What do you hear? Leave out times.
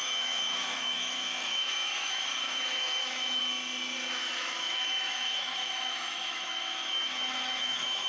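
Radio-controlled scale model helicopter lifting off and flying low over the water, its motor and rotors making a steady high-pitched whine.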